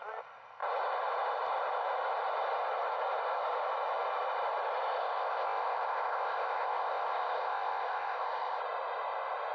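Icom ID-4100 transceiver's speaker giving a loud, steady hiss of receiver noise that cuts in abruptly about half a second in, with faint steady tones in it. The radio's squelch is open on the TEVEL-5 satellite's 436.400 MHz downlink in D-Star mode, with no voice coming through. The hiss eases slightly near the end.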